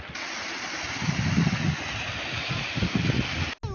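Wind buffeting the microphone outdoors: a steady hiss with gusty low rumbles, cut off abruptly near the end.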